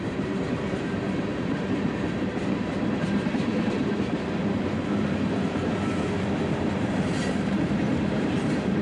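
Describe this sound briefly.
Freight cars rolling past: a loud, steady rumble of steel wheels on the rails.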